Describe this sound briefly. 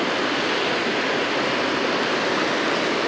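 Small waves washing onto a sandy beach: a steady hiss of surf.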